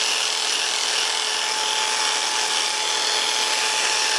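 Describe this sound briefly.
Brand-new electric hair clippers running with a steady buzz as they cut through short hair at the side and back of a man's head.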